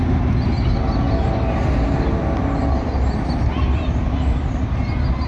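Outdoor ambience: a steady low rumble with faint, distant voices and a few short, high chirps of small birds.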